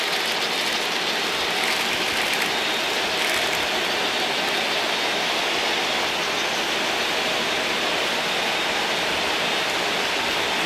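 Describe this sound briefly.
Model steam locomotives running on a model railway layout: a steady whirring and rattling of small electric motors and metal wheels on the track.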